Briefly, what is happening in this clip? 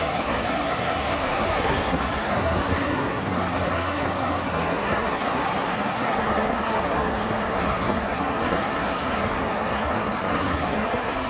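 Steady heavy diesel engine and hydraulic running of a Liebherr R980 SME front shovel digging and swinging, mixed with a BelAZ 7547 mining dump truck's engine as it moves into loading position.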